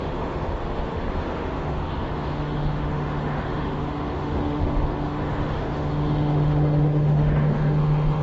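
Pro Boat Veles 29 V2 RC race boat's brushless electric motor humming steadily at a distance, one steady pitch, getting a little louder in the last couple of seconds.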